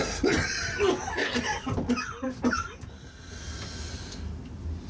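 A man coughing hard several times in a row after a drag on a joint, with a breathy hiss of an exhale after about three seconds.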